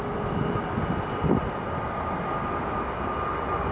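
Airbus A380's four turbofan engines at climb power during a go-around, a deep steady rumble with a faint steady whine above it. A brief low thump about one and a half seconds in.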